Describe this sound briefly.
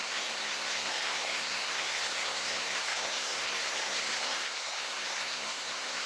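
Small waterfall.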